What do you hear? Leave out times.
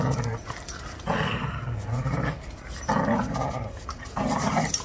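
Dogs growling in play while tugging a toy between them.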